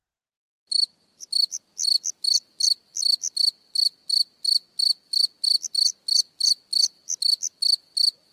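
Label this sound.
cricket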